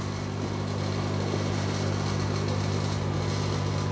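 Steady mechanical hum of aquarium air pumps running, under the even hiss of water bubbling from the airline tubes in the tanks.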